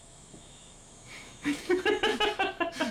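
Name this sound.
laughter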